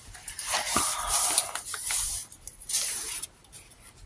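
Paper and card pages of a handmade junk journal rustling and brushing as they are turned, with a light tap about a second in.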